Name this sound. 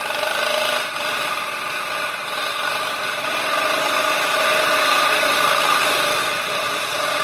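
go-kart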